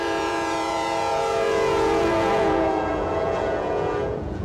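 Diesel freight locomotive's air horn sounding one long chord of several notes as the train passes. The pitch drops slightly about halfway through, and the horn cuts off near the end, leaving the rumble and clatter of the passing train.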